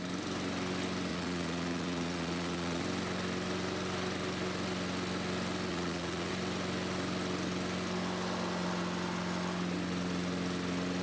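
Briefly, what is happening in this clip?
Honda Izy lawnmower's single-cylinder four-stroke petrol engine pull-started, catching at once and running steadily at high speed.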